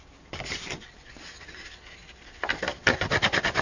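Hand sanding the edge of a thin plywood cut-out with a small sandpaper-wrapped dowel: soft rubbing at first, then quick back-and-forth scratchy strokes, several a second, starting about two and a half seconds in.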